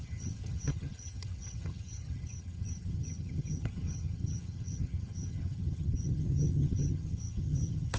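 An insect chirping in a steady rhythm, about three short high chirps a second, with a short break about five and a half seconds in, over low rumbling and a few faint clicks.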